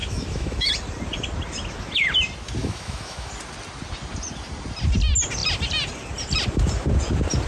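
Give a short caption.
Mixed aviary birds, finches and softbills, chirping and calling.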